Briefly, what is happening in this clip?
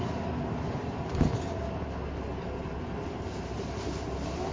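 Interior sound of a Neoplan AN459 articulated diesel bus under way: the Caterpillar C9 ACERT engine hums steadily through the ZF Ecomat automatic transmission.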